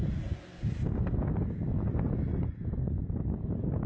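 Rumbling wind and handling noise on a handheld phone microphone as it is carried, with a few irregular knocks mixed in.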